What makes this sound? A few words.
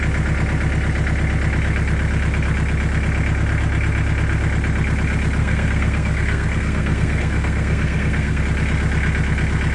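tractor engine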